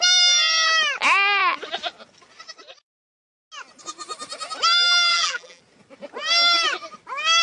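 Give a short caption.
Young lamb and goat kid bleating again and again in high calls while competing for milk at a bottle.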